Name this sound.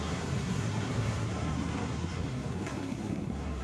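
motorcycle engine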